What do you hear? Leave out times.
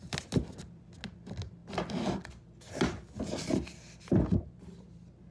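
Clear tape being pulled off the roll and torn in short rips, with paper crinkling and light taps of fingers pressing it down.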